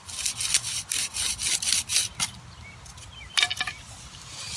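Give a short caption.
Dry wooden clicks and scrapes of a hand-drill spindle and tree-root hearth board being handled and set in place.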